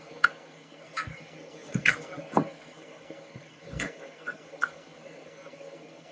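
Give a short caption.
3D-printed plastic blaster parts being handled and fitted together: scattered clicks, taps and knocks of hard plastic.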